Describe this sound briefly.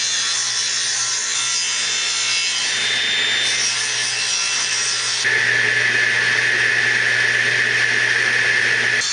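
Table saw running, its spinning blade cutting a shallow channel into a scrap-wood board fed across it with a push block.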